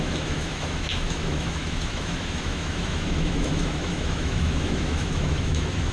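Steady rain falling during a thunderstorm, with a low rumble of distant thunder underneath and a few single drops ticking close by.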